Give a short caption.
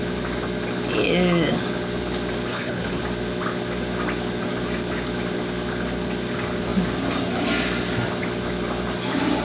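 Turtle-tank water pump running steadily, a constant electric hum over moving water with a low, regular throb.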